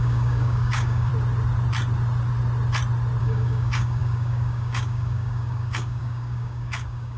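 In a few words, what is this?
wall clock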